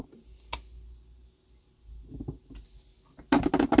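A clear acrylic stamp block being handled on a craft desk: a couple of sharp light clicks early, a soft scuffle, then a quick cluster of louder clattering knocks near the end.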